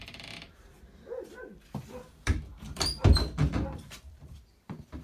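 Sliding closet door rattling along its track, then several knocks and short high squeaks as it is moved.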